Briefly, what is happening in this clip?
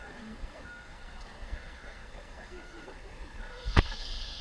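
Rainforest ambience.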